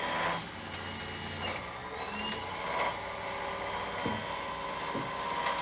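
Electric motor and lifting cams of an Escalera stair-climbing hand truck running steadily under a heavy load as it descends stairs. The motor's pitch dips about one and a half seconds in and recovers, and two light knocks come near the end as the wheels are set down on a step.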